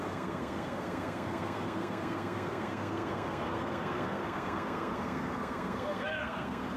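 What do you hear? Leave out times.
Outdoor mini-football match ambience: a steady noisy hiss with distant shouts from players and spectators.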